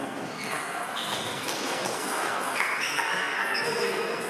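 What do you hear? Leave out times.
Celluloid-type table tennis balls clicking off rubber paddles and the table top in quick rallies, the ticks echoing in a large hall, with people's voices in the background.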